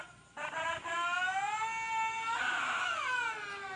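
A man's voice holding one long drawn-out shout. It starts about half a second in, gets louder midway and slides down in pitch near the end, an excited commentator's call as the attack reaches the goal.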